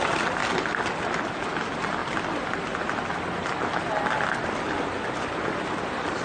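Canal-side ambience: a steady hash of small ticks and splashes from water lapping against moored boats and wooden mooring posts, with scattered footsteps on the stone quay.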